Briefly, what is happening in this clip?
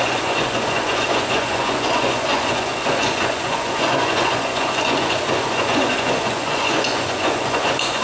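AEG Lavamat 86760 front-loading washing machine's drum turning during a wash: a steady high whine under laundry tumbling, with frequent small clicks and knocks.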